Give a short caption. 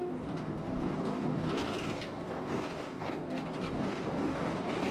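Cabin sound of a Scania CN113ALB articulated city bus under way: the diesel engine drones, its pitch shifting up and down, over road noise, with frequent rattles and knocks from the bus body.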